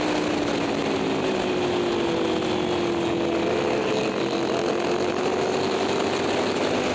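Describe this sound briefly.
Moto Morini 350 V-twin racing motorcycle engine at racing revs, its pitch climbing and falling as it is ridden hard.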